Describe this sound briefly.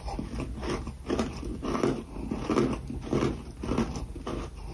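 A person biting and chewing freezer frost close to the microphone.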